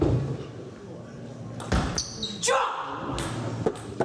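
Table tennis ball knocks off paddles and the table in a short rally, with the hall echoing after each hit. A player gives a brief shout near the end as the point is won.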